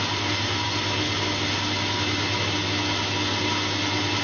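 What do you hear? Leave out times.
Table saw running steadily, its blade cutting a wooden blank that a cordless drill slowly turns against it in a table-saw lathe jig to shape a large dowel.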